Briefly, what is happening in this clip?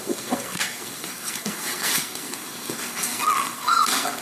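Four-week-old Pyrenean Mastiff puppies play-fighting. Scuffling and short noises come first.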